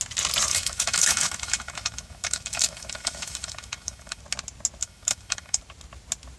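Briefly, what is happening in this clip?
Clear plastic egg carton being handled, crackling and clicking in quick irregular bursts.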